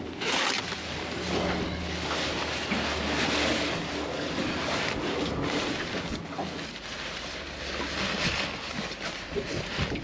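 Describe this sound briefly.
Wind and water noise around the boat, with scattered knocks and rustles as gear is handled.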